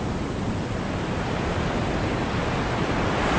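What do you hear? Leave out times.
Ocean surf breaking on a sandy beach.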